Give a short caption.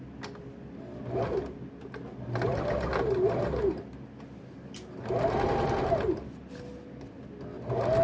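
Electric domestic sewing machine stitching a seam in about six short runs.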